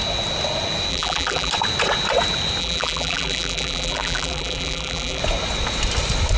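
Hands splashing and dabbling in shallow muddy water at a stream's edge, with a run of sharp splashes and drips between about one and two and a half seconds in and a few softer ones after. A steady high-pitched insect trill, like crickets, runs underneath.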